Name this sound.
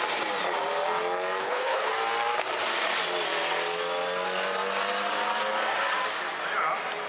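race car engine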